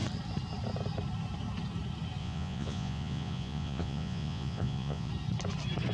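Steady low outdoor rumble with scattered small clicks and taps, and a brief sharp sound right at the start.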